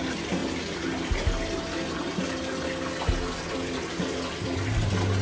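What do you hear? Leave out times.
Bathtub tap running, water pouring steadily into the tub as it fills.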